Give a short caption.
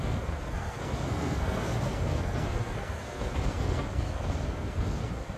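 Heavy storm surf breaking on a beach in a gale, a continuous loud wash of noise, with strong wind buffeting the microphone as a deep rumble.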